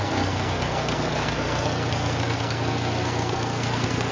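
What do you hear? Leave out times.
Farmall 140 tractor's four-cylinder C-123 gasoline engine running through a straight exhaust pipe, its governor reworked to run stronger.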